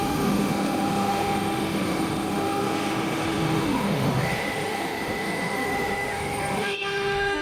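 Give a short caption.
CNC router spindle running at steady speed with a high whine while its bit engraves a fibreboard sheet, the carving job resumed after a power failure.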